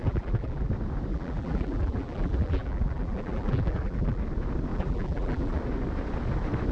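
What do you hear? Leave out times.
Wind buffeting the microphone at the bow of a ship under way: a steady, gusty rush, heaviest in the low end, with the wash of the sea against the hull beneath it.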